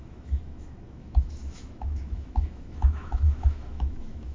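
Irregular light clicks and taps with soft low thumps: a stylus choosing a pen colour from the on-screen menu and then writing a word on a tablet screen.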